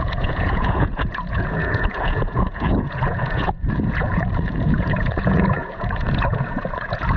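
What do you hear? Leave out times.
A motorboat's engine running steadily with a held whine that drifts a little in pitch, over rushing, gurgling water.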